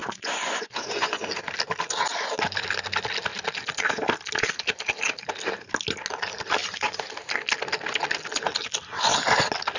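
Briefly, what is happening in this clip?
Close-miked eating sounds of black-bean-sauce noodles and rice: constant wet chewing and lip smacks, with three longer, louder slurps spread through.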